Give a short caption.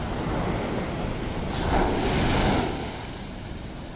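Surf washing on the shore, with wind on the microphone.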